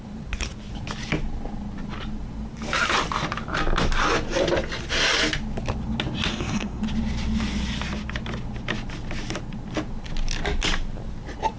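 Paper CD booklet rustling and plastic jewel case clicking as they are handled, with a sharp click near the end as the disc is lifted from the case.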